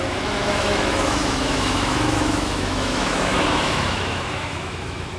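A motor vehicle passing by on the street: engine and tyre noise swell to a peak about two seconds in, then fade away.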